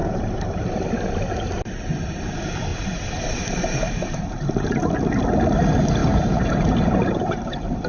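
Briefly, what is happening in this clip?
Scuba diver breathing through a regulator, heard underwater.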